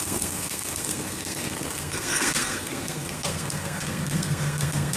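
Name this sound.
frying food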